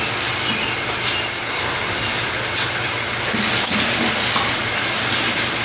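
Sparge water poured from a plastic pitcher into a cooler mash tun over the grain bed: a steady splashing pour, with a couple of light clicks about three and four seconds in.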